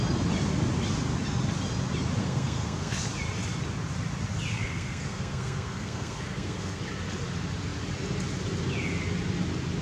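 Steady outdoor ambience with a low rumble and hiss, and four short calls, each falling in pitch, spaced a few seconds apart. A single brief click sounds about two and a half seconds in.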